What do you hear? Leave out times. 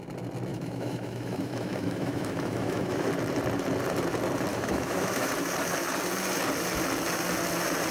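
High-powered countertop blender running at full speed, blending a thick mix of soy milk, peanut butter and dates.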